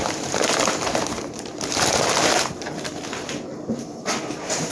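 Plastic candy wrappers and packets crinkling as a hand rummages through a bag of candy, in irregular bursts: louder at the start and again about two seconds in, then lighter rustling.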